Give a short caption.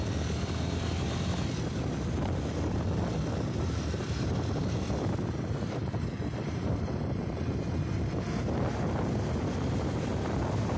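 Motorcycle running, heard from the bike itself, with wind rushing over the microphone.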